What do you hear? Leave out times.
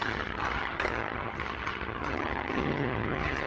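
Ice hockey warm-up: irregular sharp knocks of pucks hitting sticks, boards and glass, and skates scraping on the ice, over a steady murmur of voices echoing in the arena.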